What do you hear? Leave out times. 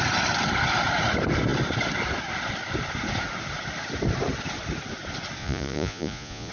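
A 7¼-inch gauge miniature railway train with passengers approaching, passing close by and running away round a curve.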